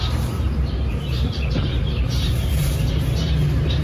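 Background room tone: a steady low hum with a few faint, short high chirps.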